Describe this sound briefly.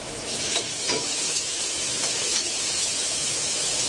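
Ginger frying in hot oil in a stainless-steel wok, sizzling steadily.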